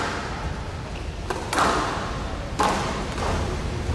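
Squash rally on a glass-walled court: a series of sharp knocks about a second apart as the ball is struck by the rackets and hits the walls.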